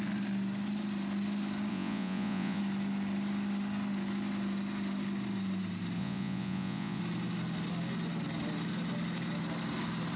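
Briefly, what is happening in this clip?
Heavy off-road truck engines working hard in deep mud, revving and wavering.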